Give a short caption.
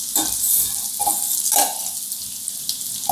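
Baby potatoes sizzling in hot oil in a stainless steel kadai, with metal tongs knocking and scraping against the pan a few times as the potatoes are lifted out.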